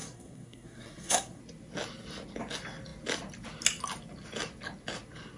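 A person chewing raw cucumber slices topped with tuna: faint, irregular crunches.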